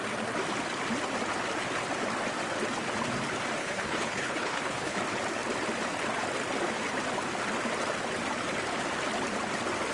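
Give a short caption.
A stream flowing steadily: an even, unbroken rush of running water with little low rumble.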